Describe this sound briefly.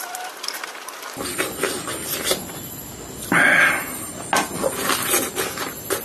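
Eating by hand at close range: scattered soft clicks and smacks of chewing, and of fingers working fried rice and leafy greens on a plate.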